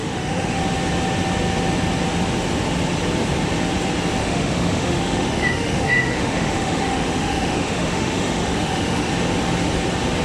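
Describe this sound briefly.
Rotogravure printing press running while printing aluminum foil: a steady mechanical hum and whir from its rollers and drives.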